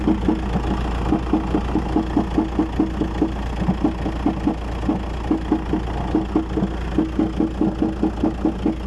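Volkswagen Transporter T5 engine idling cold, with a hard, regular knock repeating a few times a second and briefly dropping out now and then. The knock comes only while the engine is cold and stops once it warms up; a service shop put it down to the van's age and called it nothing serious.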